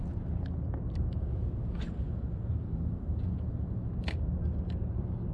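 Steady low rumble of distant city traffic, with a few short light clicks as a spinning reel is handled and reeled.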